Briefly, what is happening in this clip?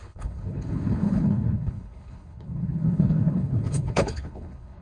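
Quick clicks and knocks as pleated blinds are fitted into the frame over a van's cab window.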